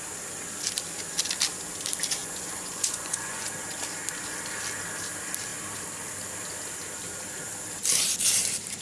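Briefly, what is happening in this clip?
Wood campfire with a bamboo cooking tube laid in the coals.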